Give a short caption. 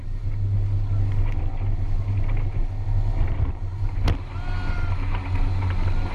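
Motorboat engine running steadily as the boat travels over choppy sea, with water rushing past and a few sharp knocks.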